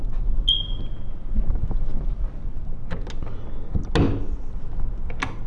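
A smoke detector giving a single short, high chirp about a second in. About four seconds in, a door knob is grabbed with a sharp click, the loudest sound here, and lighter knocks and clicks follow.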